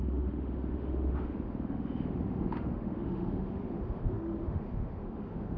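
Steady low rumble of distant road traffic, with a couple of faint short high sounds.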